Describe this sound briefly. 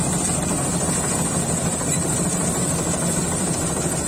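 Dasmesh combine harvester running while cutting paddy.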